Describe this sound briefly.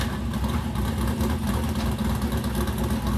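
A dirt late model race car's V8 engine, built by Wall-to-Wall Racing Engines, just fired up and idling.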